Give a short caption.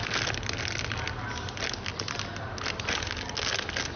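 Plastic instant-noodle packets and foil seasoning sachets crinkling and rustling as they are handled and torn open, in irregular crackly bursts. A steady low hum runs underneath.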